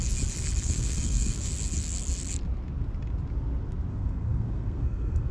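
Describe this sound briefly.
Wind buffeting the microphone, a steady low rumble.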